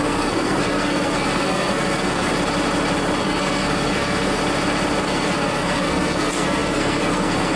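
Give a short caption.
Transit bus heard from inside the cabin while under way: the diesel drivetrain with its original Voith automatic transmission runs steadily under the rattle of the body. A few sharp knocks cut through it.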